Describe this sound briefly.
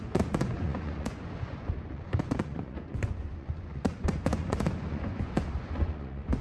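Aerial fireworks display: shells bursting in a dense barrage.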